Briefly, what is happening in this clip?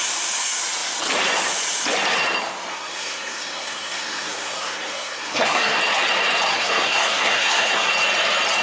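Positive-and-negative twist barbed wire machine running: a continuous mechanical noise with a hiss from its twisting and barb-winding mechanism.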